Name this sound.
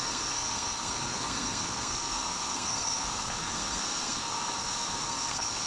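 phone speaker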